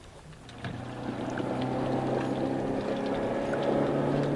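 Bass boat's electric trolling motor running: a steady low hum with a whine that comes on about a second in and builds slightly.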